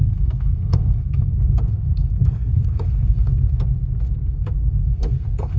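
Car driving over a rough, unpaved road, heard from inside the cabin: a steady low rumble overlaid with frequent irregular knocks and rattles as it jolts over the bumps.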